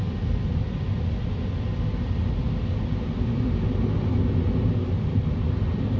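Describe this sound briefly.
Drive-through car wash machinery working over the car, heard from inside the closed cabin: a steady low rumble of cloth wash strips and water over the body, with a faint steady whine.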